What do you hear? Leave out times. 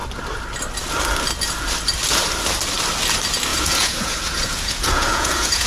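Springer spaniel panting close by.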